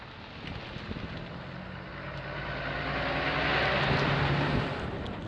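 A motor vehicle passing by, its engine and tyre noise swelling to a peak about three and a half seconds in and then fading. A few sharp clicks near the end.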